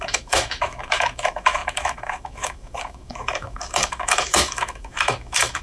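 Small screwdriver backing a screw out of a Qolsys IQ Panel 4's plastic housing: a run of light, irregular clicks and taps as the bit turns and the panel is handled.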